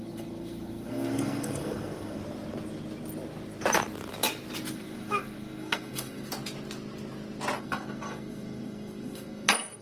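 Sharp metallic clinks and knocks of steel on steel as a chuck key works a metal lathe's chuck, over a steady machine hum; the loudest strike comes near the end, just before the hum drops.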